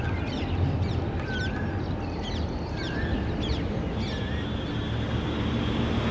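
Outdoor ambience of birds chirping repeatedly, with short whistled calls, over a steady wash of distant traffic noise. In the last few seconds the traffic noise swells, a steady high whine joins it, and the sound cuts off abruptly.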